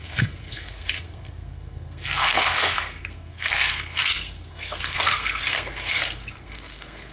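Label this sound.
kimchi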